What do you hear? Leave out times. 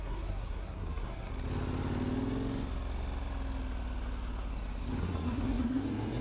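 KTM 1290 Super Adventure R's V-twin engine running at low trail speed, its note rising and falling a little with the throttle, over a steady hiss.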